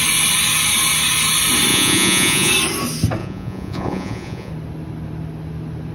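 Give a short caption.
A Haas TM-2 CNC vertical mill runs through its machine moves.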